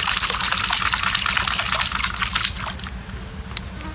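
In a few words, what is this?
splashing water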